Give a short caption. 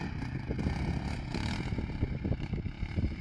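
Yamaha sport ATV engine revving hard as the quad pulls away.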